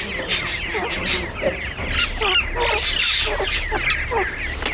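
Francolin chicks peeping over and over in short, quick, falling chirps, with lower short calls from the adult birds mixed in.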